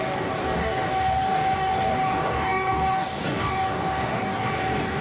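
Vande Bharat Express electric trainset running at high speed, heard from inside the driver's cab: a steady rumble and rush with several constant whining tones through it. A short rising chirp comes about three seconds in.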